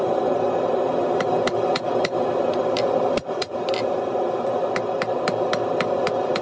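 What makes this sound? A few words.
hammer on anvil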